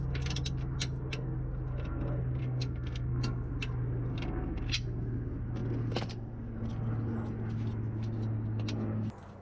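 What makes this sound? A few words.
ratchet wrench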